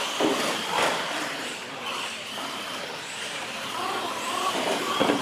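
Radio-controlled monster trucks racing across a concrete floor: their motors run and tyres rush. Sharp knocks come about half a second in and again near the end, the last as a truck lands off a wooden ramp.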